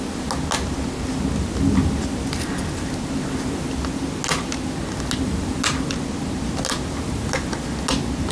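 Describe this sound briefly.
Irregular light, sharp clicks and taps as a fine metal-tipped pick tool pokes small die-cut paper stars out of a cardstock panel on a craft mat, about fifteen in all and unevenly spaced.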